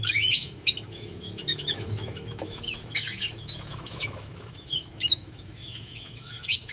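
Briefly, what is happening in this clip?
Pet love birds, small parrots, chirping in irregular short bursts of sharp, high calls.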